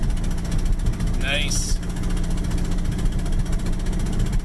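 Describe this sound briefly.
Volkswagen Mk6 TDI common-rail turbodiesel engine heard from inside the cabin while driving at light load around 2,000 rpm.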